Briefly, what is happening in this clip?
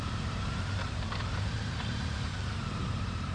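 Honda Gold Wing's flat-six engine idling steadily in its reverse mode.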